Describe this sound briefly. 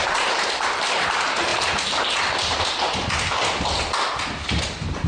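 A small audience applauding after a flute solo.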